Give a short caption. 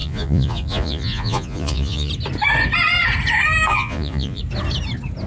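A pen of chickens keeps up many short, high cheeps and clucks.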